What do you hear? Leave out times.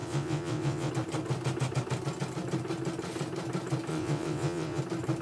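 Elnoss computerised embroidery machine stitching a design.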